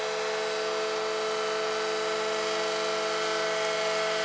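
Arena goal horn sounding a steady chord of several held tones over crowd noise, signalling the home team's overtime game-winning goal.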